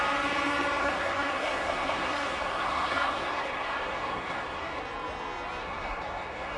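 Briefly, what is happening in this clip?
Several horn-like tones held together at once, fading slowly, over a crowd at a podium celebration, with a few wavering whistle-like notes in the later half.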